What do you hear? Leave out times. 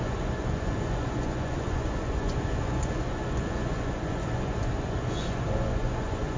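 Steady low machinery rumble with a faint steady whine above it and a few light clicks scattered through.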